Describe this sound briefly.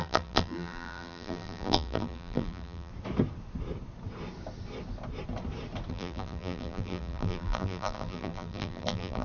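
Hand screwdriver driving screws into a metal L track on a van ceiling.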